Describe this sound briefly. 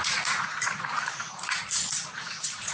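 Macaque chewing and biting food.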